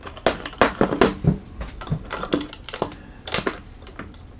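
Irregular sharp clicks and taps of guitar effects pedals and short patch cables with pancake plugs being handled and set in place on a pedalboard, the loudest about a second in.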